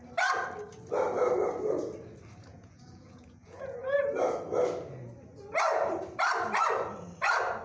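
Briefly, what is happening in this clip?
Shelter dogs barking repeatedly: about twenty barks in loose groups, some in quick pairs.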